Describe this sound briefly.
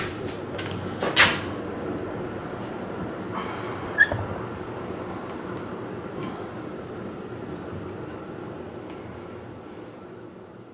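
Handling noise.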